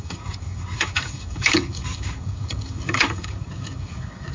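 A few sharp metallic clinks of a long steel mounting bolt and the A/C compressor knocking against the engine's aluminium bracket as they are worked by hand. The loudest come about a second and a half and three seconds in.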